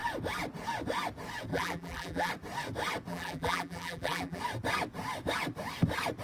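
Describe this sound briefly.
Hacksaw, a fine-toothed metal-cutting saw, cutting through a wooden board by hand in quick, even back-and-forth strokes.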